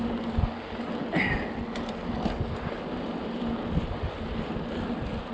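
Wind buffeting the microphone of a camera carried on a moving bicycle, heard as an uneven rumble with gusty thumps over rolling noise and a steady low hum. A brief high squeak comes about a second in.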